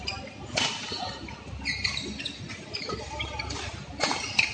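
Badminton rackets striking the shuttlecock in a doubles rally: several sharp cracks, two of them close together near the end, with short squeaks of shoes on the court floor between.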